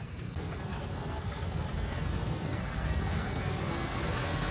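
Street traffic: auto-rickshaw engines running and passing on a wet road, a steady rumble that grows gradually louder.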